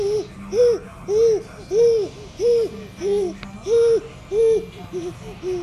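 Baby vocalising in a rhythmic series of about ten short cooing calls, each rising and falling in pitch, at a steady pace of nearly two a second; the last few near the end come shorter and softer.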